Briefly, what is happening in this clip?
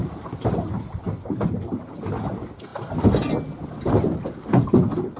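Wind buffeting the microphone in irregular gusts, mixed with water slapping against the hull of a small boat.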